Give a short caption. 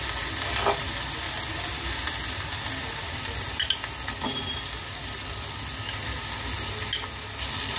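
Peas masala sizzling gently in a nonstick frying pan, with a few sharp knocks.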